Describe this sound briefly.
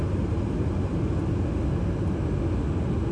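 Steady low rumble of cabin noise inside a Boeing 737 MAX 8 airliner on approach: its CFM LEAP-1B engines and the air rushing over the fuselage, heard through the cabin wall.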